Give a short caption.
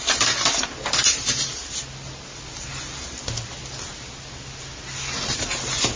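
Paper handling: pages of a spiral-bound journal and a sticker sheet being turned.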